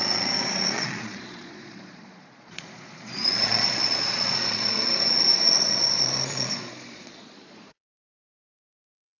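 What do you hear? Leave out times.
Daihatsu Feroza's four-cylinder engine revving hard under load in three bursts, its pitch rising and falling, as the 4x4 claws up a muddy trail with its wheels spinning.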